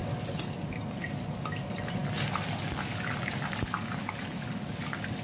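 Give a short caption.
A poori deep-frying in hot oil in a kadai: a steady sizzle with many small scattered pops and crackles.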